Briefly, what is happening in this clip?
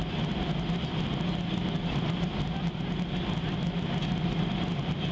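Steady in-flight cabin noise of a Boeing 737-800, heard from a window seat over the wing: the hum of its CFM56-7B turbofan engines and the rush of air along the fuselage, with a steady high whine on top.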